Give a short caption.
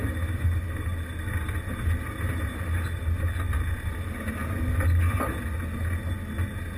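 1988 Jeep Wrangler YJ's engine running low and steady at crawling speed over loose rock, with occasional knocks as it works over the rocks.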